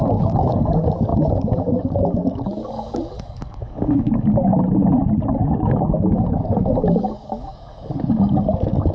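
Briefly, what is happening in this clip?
Scuba diver breathing through a regulator, heard underwater.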